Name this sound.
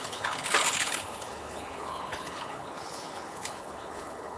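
metal pole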